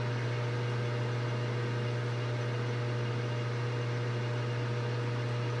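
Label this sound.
lathe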